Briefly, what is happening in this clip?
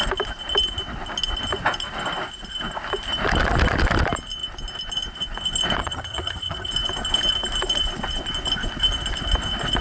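A dog running on a dirt trail, heard from an action camera strapped to its back: quick paw footfalls and metal jingling from its harness, with rubbing and knocking on the camera.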